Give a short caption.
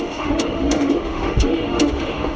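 Mountain bike rolling along a grooved concrete road: a steady tyre hum over a low rumble.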